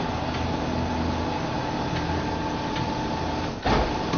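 Car lift's electric pump motor running with a steady hum, raising the vehicle body off its rear suspension. There is a single clunk about four seconds in.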